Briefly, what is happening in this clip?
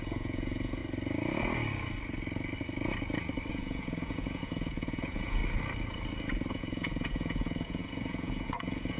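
Dirt bike engine running steadily while it is ridden over rough trail.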